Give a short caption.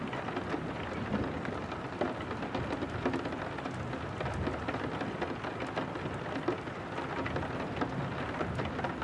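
Steady rain falling on a window: an even hiss of drops, with a few sharper drop hits standing out now and then.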